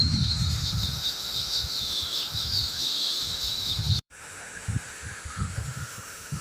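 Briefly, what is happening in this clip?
A dense chorus of small birds chirping, with gusty wind rumbling on the microphone.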